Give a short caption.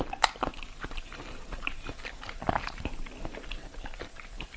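Ice being bitten and chewed close to the microphone: a dense, irregular run of sharp cracks and crunches.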